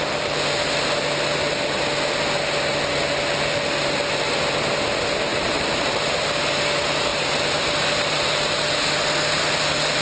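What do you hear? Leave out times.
Battery-powered electric motor and propeller of an RC plane in flight, heard through the onboard camera's microphone: a steady whine over a loud rush of wind and prop wash.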